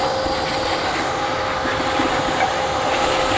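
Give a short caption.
Shop vacuum running steadily at full speed with a constant whine, its nozzle held against a truck's dirty, rusted front frame, sucking up dirt and debris.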